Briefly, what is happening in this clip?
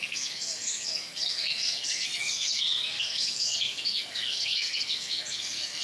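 Many small birds chirping and chattering together in a dense chorus.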